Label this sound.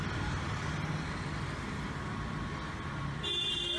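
traffic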